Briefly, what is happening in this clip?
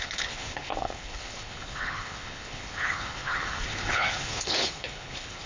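Cookware clinking and scraping as meat sauce is spooned and poured from a small metal pan onto spaghetti in a wooden bowl.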